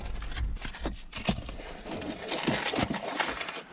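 Paper rustling and crinkling in irregular bursts as sheets are leafed through and folded by hand, inside a car.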